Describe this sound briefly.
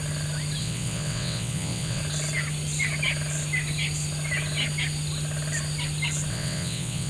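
Night-time nature ambience.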